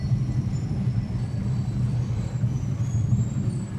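Engines of several small motorcycles running at low speed, a steady low drone.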